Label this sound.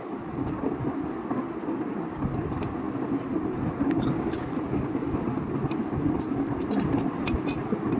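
plastic bricks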